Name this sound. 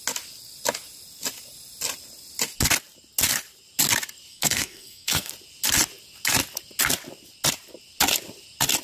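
strikes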